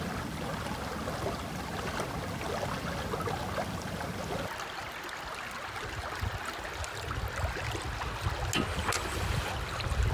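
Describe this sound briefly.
Creek water running steadily over stones.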